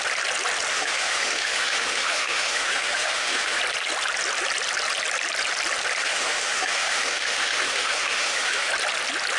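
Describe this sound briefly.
Aquarium bubbling: a steady, dense stream of many small bubbles in water.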